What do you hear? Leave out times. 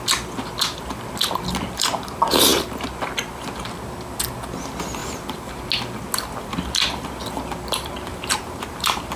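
Close-miked chewing of creamy fruit salad, with many short wet mouth clicks and smacks.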